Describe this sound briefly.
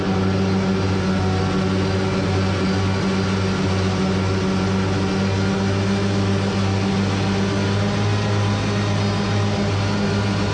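Steady motor hum holding one constant pitch, with no change in speed or load.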